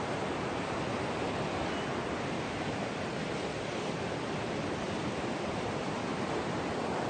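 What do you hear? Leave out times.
Steady rush of a river's rapids, water running fast over rocks.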